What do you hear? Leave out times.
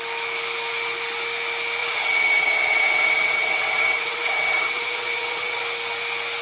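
Electric belt sander mounted in a bench stand, running with a vacuum hose drawing off the dust: a steady motor whine over a hiss, with the sound of a small wooden block being sanded on the belt.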